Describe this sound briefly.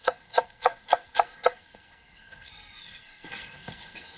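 A knife chopping onion on a wooden cutting board.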